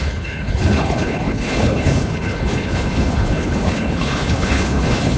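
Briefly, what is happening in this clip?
Freight train cars rolling past at close range, with steady wheel rumble and clicking over the rails, over a level-crossing warning bell ringing steadily.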